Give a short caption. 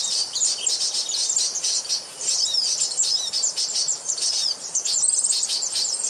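A bird-call lure recording played loudly through a speaker to draw wild birds to the lime sticks.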